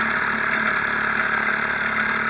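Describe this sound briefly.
Maytag Model 72 twin-cylinder two-stroke washing-machine engine running steadily as it drives a homemade motor bicycle along, heard close up from beside the engine.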